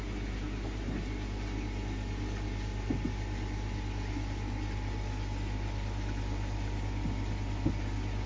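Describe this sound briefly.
Steady low electric hum of running machinery, with a few sharp knocks.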